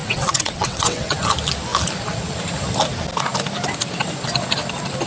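Close-up mouth sounds of someone chewing soft food: wet smacks and clicks at irregular intervals.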